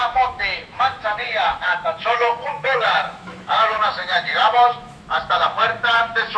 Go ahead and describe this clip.
Speech > Solo speech
Vendedor de conservas El Salvador
Vocal sound of a street vendor with a megaphone selling chilacayote and camote preserves in Sonsonate, El Salvador.
america, salvador, street, recording, central, voice, vendor, el, field